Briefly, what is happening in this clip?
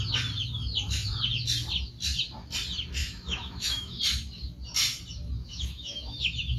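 Birds chirping without pause, a dense run of short, high, falling peeps, with scattered clicks among them.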